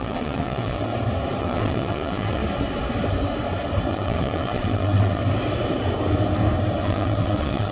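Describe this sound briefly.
F-35 jet engines running during start-up: a steady jet roar with whining tones that slowly rise in pitch as the engines spool.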